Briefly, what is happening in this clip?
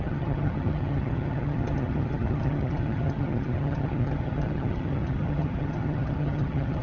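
In-cabin sound of a Mercedes-Benz GLS 580 SUV driving at road speed: a steady low rumble of road and drivetrain noise with a few faint ticks.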